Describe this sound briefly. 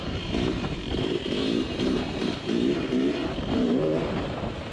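Yamaha YZ250 two-stroke dirt bike engine being ridden on the trail.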